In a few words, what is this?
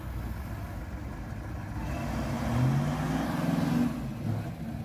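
car engine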